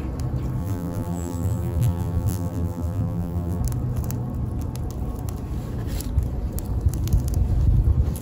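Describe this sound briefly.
Dry leaves rustling and crackling as they are handled and begin to burn.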